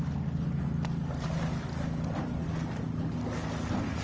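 Polar bear cub splashing and thrashing in a pool, with water sloshing and spraying in repeated short bursts over a steady low hum.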